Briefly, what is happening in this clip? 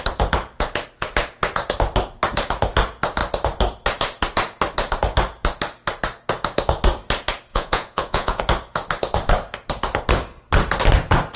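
Metal taps of tap shoes striking a wooden floor in a long, fast run of shuffle steps danced back to back, many quick rhythmic clicks.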